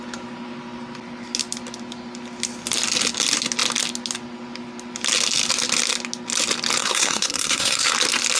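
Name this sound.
plastic bag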